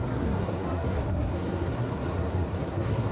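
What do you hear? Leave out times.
A train running at speed, heard from inside the locomotive cab at the open side window: a steady, loud rumble of the locomotive and its wheels on the rails.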